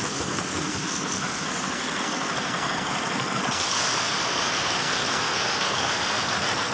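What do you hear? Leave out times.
Diesel-driven air compressor running on test: a Yanmar TF105R single-cylinder diesel engine turning a belt-driven piston compressor pump, with a fast, steady knocking rhythm.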